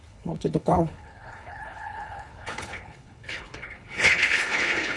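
A rooster crowing: one drawn-out call of about a second and a half, after two short voice sounds. A loud rushing noise follows near the end.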